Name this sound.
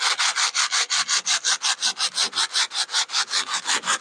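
sandpaper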